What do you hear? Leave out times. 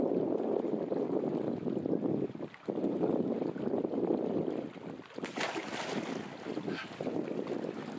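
Wind buffeting the microphone in a steady low rush.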